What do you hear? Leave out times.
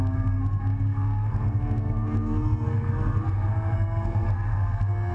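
Race car engine under hard acceleration, heard from inside the open cockpit.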